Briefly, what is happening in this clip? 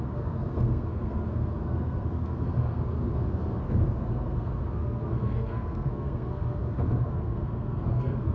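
Car interior road noise at highway speed of about 100 km/h: a steady low rumble, with a few faint light clicks and rattles scattered through.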